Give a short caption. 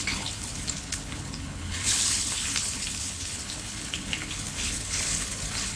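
Potato-and-egg bhaji patties sizzling in shallow oil in a black pan, with a steel spatula scraping and clicking against the pan as they are flipped.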